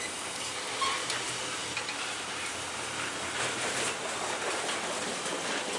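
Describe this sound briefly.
Container freight train's flat wagons rolling past close by: a steady rumble of steel wheels on the rails, with frequent clicks as the wheels pass over rail joints.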